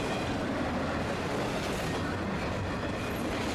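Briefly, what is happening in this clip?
Cars of a double-stack intermodal freight train rolling past on a curve, a steady rumble of wheels on rail with recurring clacks.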